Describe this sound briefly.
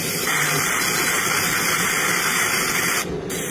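Laser marking machine engraving a metal dog tag, marking the black outline of a colour design.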